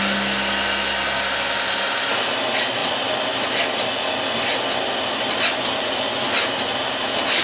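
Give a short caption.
Citizen Cincom M16-VIII Swiss-type CNC lathe running a machining cycle.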